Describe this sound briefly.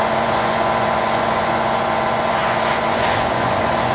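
Riding lawn mower's small engine running steadily.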